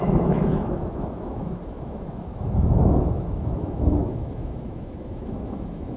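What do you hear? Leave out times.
Thunderstorm: low rolling thunder over steady rain.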